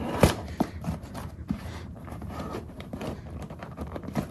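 Hands working a BMW E36 headrest cover loose from its foam, a faint rubbing and rustling of the cover material, with a light knock about half a second in.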